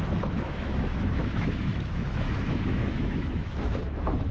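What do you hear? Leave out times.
Loud, steady wind rumble on the microphone, with sea water washing against a small boat.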